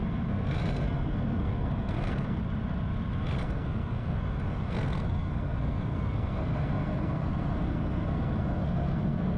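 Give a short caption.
Motorcycle riding along the road, its engine and the rushing wind running steadily on the camera mount.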